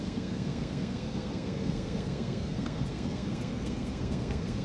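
Steady cabin noise inside an Embraer 195 taxiing slowly: its GE CF34-10E turbofans running at idle under a steady rush of air, with a low hum.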